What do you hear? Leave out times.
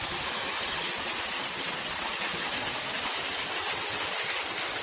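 Steady rushing hiss of flowing water, from clarified sewage water being pumped up onto the media bed of a soil biotechnology treatment plant, with an uneven low rumble underneath.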